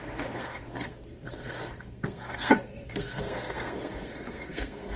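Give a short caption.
Wooden spatula stirring peanuts through cooking sugar syrup in a saucepan: quiet scraping against the pan, with scattered single knocks of the spatula on the pot.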